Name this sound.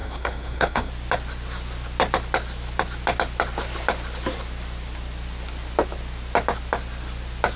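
chalk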